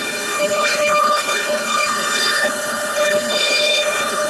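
CNC router spindle whining at a steady pitch while its bit carves grooves into wood, over a continuous hiss of the cut.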